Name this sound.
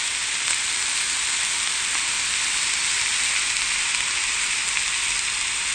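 frying steak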